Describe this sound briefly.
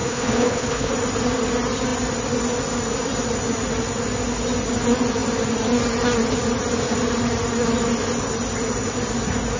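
A honeybee swarm clustered on a wooden hive box, buzzing in a steady low hum as it takes up residence. A steady high-pitched whine sits above it.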